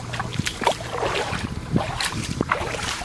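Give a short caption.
Feet wading through shallow water.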